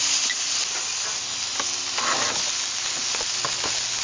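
Steady sizzle on a hot Weber Q3200 gas grill, with a few short clicks of metal tongs against the grill grates and roasting grid, and a brief louder rush about two seconds in.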